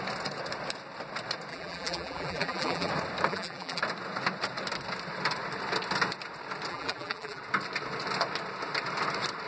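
Hail and heavy rain pelting a car's roof and windshield, heard from inside the car: a dense, steady hiss of rain, pierced by many sharp ticks of hailstones striking.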